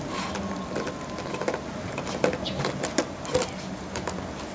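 A Shiba Inu gnawing at a plastic drink bottle and its cap with its teeth: irregular clicks, taps and crackles of plastic.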